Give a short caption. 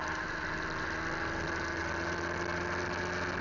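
Vehicle engine running while under way, with steady road and wind noise.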